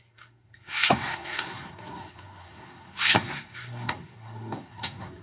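Beyblade Burst tops, one of them a Caynox, launched into a plastic stadium: a rasping zip of the ripcord launcher about a second in, then the spinning tops give a steady low hum. Another loud rasp comes just past three seconds, and sharp clacks come near the end.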